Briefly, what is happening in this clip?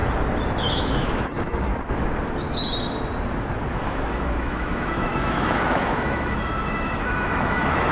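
Emergency vehicle's two-tone siren (German Martinshorn) alternating between two pitches over engine and traffic noise.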